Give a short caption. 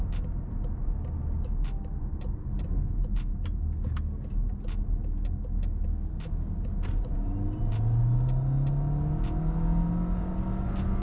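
The 2017 Volkswagen Tiguan's 1.4 TSI turbocharged four-cylinder petrol engine, heard from inside the car while driving.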